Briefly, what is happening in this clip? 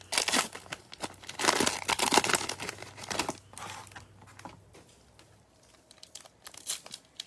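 Plastic cellophane wrappers of Prizm baseball card packs crinkling and tearing as gloved hands rip them open.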